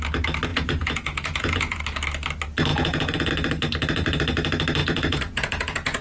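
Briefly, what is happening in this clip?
Epomaker TH80 SE gasket-mounted mechanical keyboard being typed on quickly: a dense, even run of keystroke clacks from its Flamingo linear switches under PBT keycaps. The typing gets louder.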